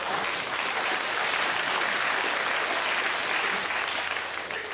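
Audience applauding after a punchline, the clapping fading away near the end.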